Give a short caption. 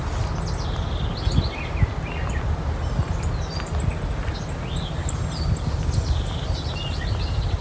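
Small birds chirping and calling here and there over a steady low rumble, with faint soft ticks.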